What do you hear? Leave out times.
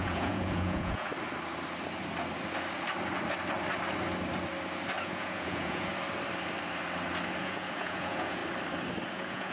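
Komatsu PC210 hydraulic excavator running as it digs and swings, a steady low diesel drone under a rough spread of mechanical noise.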